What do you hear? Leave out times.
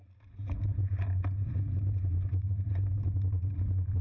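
Bicycle-mounted action camera in its housing picking up road vibration and wind.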